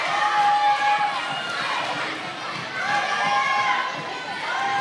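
Crowd of schoolchildren shouting and cheering in a large sports hall, many long held shouts overlapping, urging on the runners in a race.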